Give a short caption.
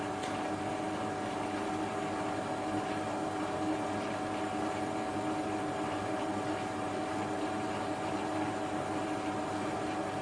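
Small bench lathe running slowly, at about 125 RPM, with a steady motor and gear-train whine holding a few fixed tones. A high-speed-steel shear tool takes a very light finishing cut on a low-carbon steel shaft under the finest power feed.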